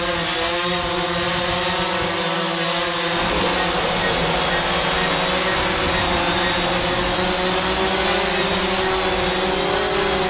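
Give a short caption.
An aircraft in the sky, heard as a steady buzzing hum made of several pitched tones.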